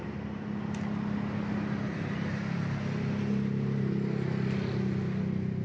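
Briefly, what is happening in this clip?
A steady, loud motor drone with slow swells, and a few sharp metal clinks of hand tools on a motorcycle engine being taken apart.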